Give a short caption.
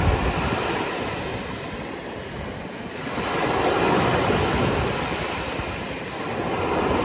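Ocean surf: waves washing in and breaking.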